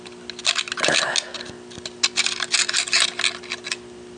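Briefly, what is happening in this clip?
A laptop hard drive being pushed into its keyed connector adapter by hand: quick runs of small clicks, taps and scrapes of the drive, connector pins and adapter being handled, over a faint steady hum.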